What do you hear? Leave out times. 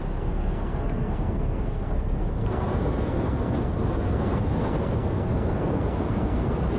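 Wind buffeting the microphone over a steady wash of open water.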